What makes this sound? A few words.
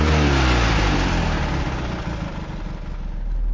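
car engine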